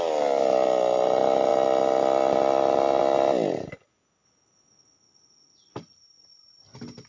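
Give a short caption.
58 cc chainsaw cutting lengthwise through a durian log.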